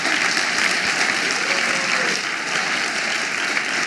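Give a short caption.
Audience applauding: a steady wash of clapping from a large seated crowd.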